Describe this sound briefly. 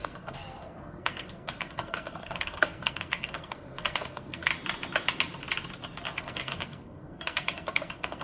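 Typing on a Leopold FC660M mechanical keyboard with tactile Cherry MX Brown switches and PBT doubleshot keycaps.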